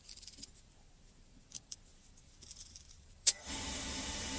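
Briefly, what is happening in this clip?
Small steel parts of a band clamp (screw, nut and washers) clicking and clinking faintly as fingers fit them together.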